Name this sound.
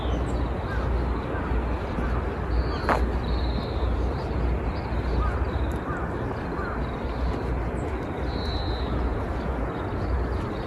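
bird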